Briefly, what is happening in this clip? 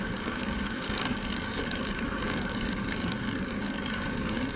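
Steady wind buffeting on the microphone of a handlebar-mounted action camera, mixed with the rush of road-bike tyres rolling on asphalt at speed.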